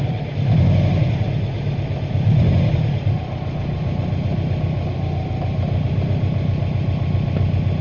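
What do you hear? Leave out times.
Subaru WRX's turbocharged flat-four engine running at low speed.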